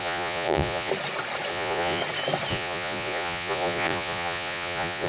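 Small waterfall trickling and splashing down rock ledges: a faint, steady wash of water with scattered drips and splashes.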